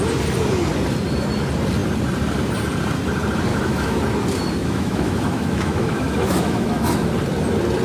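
Engines of a dense convoy of motorcycles running together in one loud, steady drone, with single engines rising and falling in pitch now and then.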